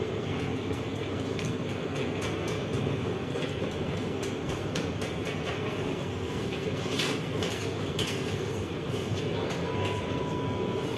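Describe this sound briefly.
Steady rumble of a working pebble-bed bread oven, with scattered light clicks and knocks as the baker's peel works at the oven mouth.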